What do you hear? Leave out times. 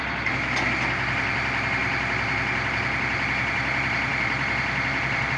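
1999 Sterling boom truck's engine running steadily to drive the hydraulics of its National crane as the boom telescopes out, with a steady high whine over the engine.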